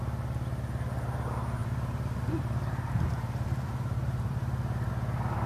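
A small engine running steadily at a constant speed, a low even hum.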